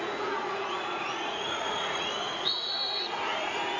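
Football stadium crowd noise with many fans whistling, their whistles rising and holding across the crowd's roar. About two and a half seconds in there is a short, shrill whistle blast, the referee's signal for the penalty to be taken.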